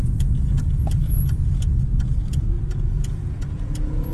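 Car driving, heard from inside the cabin: a steady low road and engine rumble, with light clicks ticking about two to three times a second.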